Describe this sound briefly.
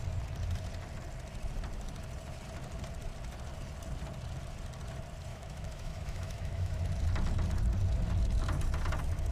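Wind rush and tyre rumble from a Catrike 559 recumbent trike rolling along a paved trail, with a faint steady hum throughout and a few light clicks.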